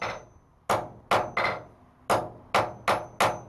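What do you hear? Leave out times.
Hand hammer striking a red-hot steel bar on an anvil, forging it to an even thickness.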